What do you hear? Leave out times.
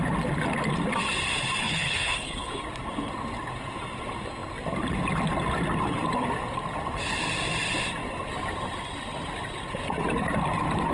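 Underwater sound picked up by a camera in its housing.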